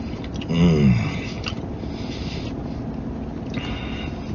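A man chewing a mouthful of pretzel-bun burger, with a short hum about a second in and a brief hiss near the end.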